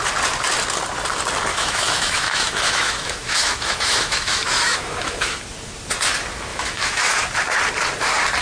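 Aluminum foil crinkling as it is pulled over a baking dish and crimped tightly down around the rim, in irregular crackles with a short lull about five and a half seconds in.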